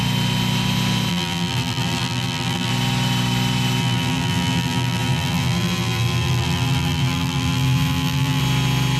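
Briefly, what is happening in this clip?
A home-built quadcopter's brushless motors and propellers run steadily in flight, making a loud whine of several steady tones. It is heard from the camera mounted on the craft.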